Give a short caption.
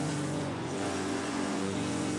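Log-rounding machine running.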